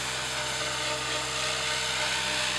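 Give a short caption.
Radio-controlled model helicopter in flight: a steady motor and rotor whine whose pitch dips and rises over and over as it manoeuvres back and forth.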